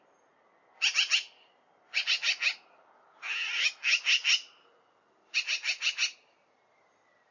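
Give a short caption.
Eurasian magpie chattering: about a dozen bouts of its harsh, rapid rattle call, each a quick run of several notes.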